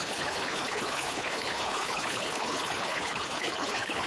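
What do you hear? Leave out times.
Mountain stream flowing: a steady, even rush of water.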